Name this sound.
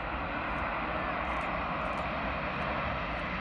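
jet airliner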